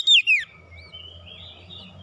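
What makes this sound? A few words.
magpie-robin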